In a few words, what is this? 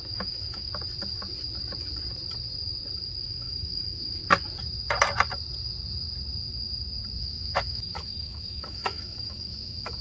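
electrical wiring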